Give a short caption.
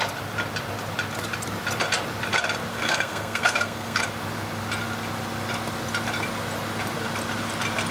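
Hitachi Zaxis crawler excavator's diesel engine running steadily under working load, with a steady higher whine over its low hum.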